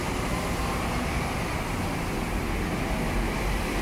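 Scania K230UB city bus's five-cylinder diesel engine running steadily close by, a low rumble with road noise that swells slightly near the end as the bus moves past.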